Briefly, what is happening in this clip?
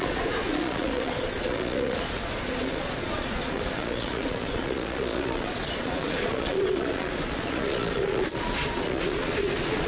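A group of Teddy pigeons cooing softly throughout.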